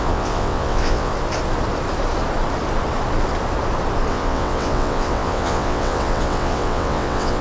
Goring Heath, UK - Birchen Copse
Late evening recording at Birchen Copse on the edge of Woodcote. The recording is underpinned by the movement of the woodland canopy in the wind, the quiet rumbling drone of traffic on the A4074, trains on the Reading to Oxford mainline and planes high overhead. Piercing this are the rustles of small animals nearby, the creaking of trees in the breeze and an owl further into the woodland. Recorded using a spaced pair of Sennheiser 8020s at head height on an SD788T.
Reading, UK, 9 April 2017, 21:50